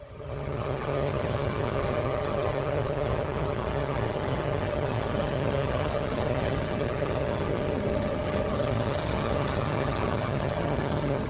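BDZ Class 07 'Ludmilla' diesel locomotive, with its Kolomna V16 diesel engine, running close by as it moves slowly along the platform. The sound is a loud, steady low engine rumble with a steady whine over it, swelling in the first second as the locomotive draws near.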